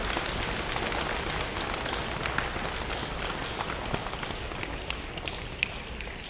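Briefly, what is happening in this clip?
Hands of a group.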